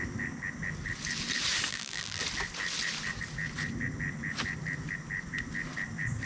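A creature calling outdoors: a short high note repeated steadily about five times a second. A few sharp cracks and a brief hiss come in about one to three seconds in.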